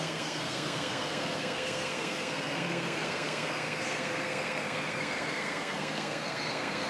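Heavy rain pouring down steadily, with the Roosevelt Island aerial tramway cabin arriving into its station. The cabin's drive gives a whine that slowly falls in pitch as the cabin comes in, over a steady low hum.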